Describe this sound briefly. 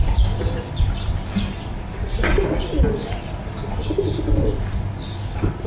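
Pigeons cooing repeatedly with small birds chirping over them.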